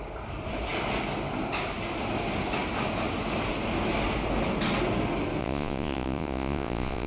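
A Paris Métro MF77 train on steel wheels approaching through the tunnel and running into the station: a rumble of wheels on rail that grows steadily louder, with a few sharp clacks over rail joints. A high steady whine comes in near the end as the train passes.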